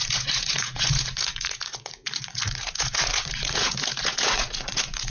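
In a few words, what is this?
plastic wrapper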